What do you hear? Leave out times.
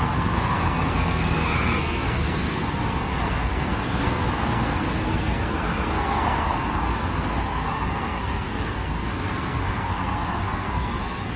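Road traffic.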